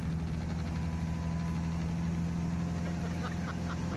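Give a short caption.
Motorboat engine running steadily at speed while towing a parasail, with wind buffeting the microphone.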